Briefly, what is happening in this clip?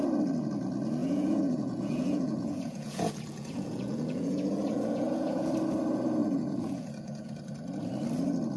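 Traxxas TRX-4 Bronco RC crawler's electric motor and geared drivetrain whining under throttle as it climbs a rock, the pitch rising and falling with each throttle push, sometimes in quick short blips.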